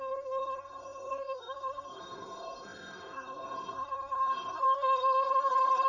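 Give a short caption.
Federal Signal T-128 dual-tone rotating outdoor warning siren sounding a steady chord at full speed.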